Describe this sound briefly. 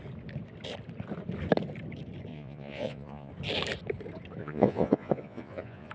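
Wind on the microphone and choppy water washing against a small outrigger boat, with scattered sharp clicks and knocks.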